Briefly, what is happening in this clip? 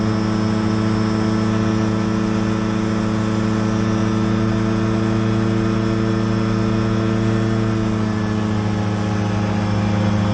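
Light aircraft's engine and propeller droning steadily in flight, heard from inside the cockpit.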